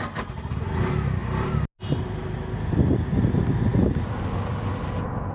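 Auto-rickshaw ride: the small engine running with road and traffic noise around it. The sound cuts out completely for a moment about one and a half seconds in.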